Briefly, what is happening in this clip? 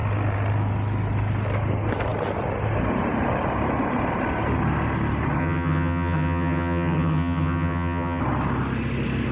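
ATV engine running under way at low speed.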